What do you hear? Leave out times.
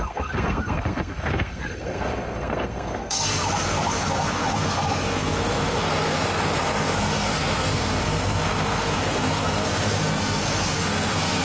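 A De Havilland Canada Dash 8 Q300's twin turboprop engines running as the airliner taxis, mixed with the rushing spray of airport fire-truck water cannons giving it a water salute.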